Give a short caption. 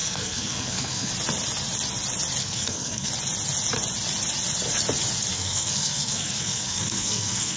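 Thick beef steaks searing in melted butter in a cast-iron skillet.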